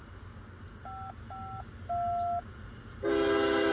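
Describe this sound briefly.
Norfolk Southern diesel locomotive's air horn sounding the grade-crossing signal as the train approaches: long, long, short, long, over the steady low rumble of the engine.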